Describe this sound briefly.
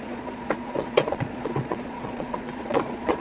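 Wooden jigsaw puzzle pieces clicking and tapping as hands pick them up, slide them across the tabletop and press them into place: irregular light clicks.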